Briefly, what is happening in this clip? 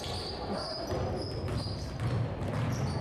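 Basketball bouncing on a hardwood gym floor during play, with spectators' voices calling out and talking in a large echoing hall.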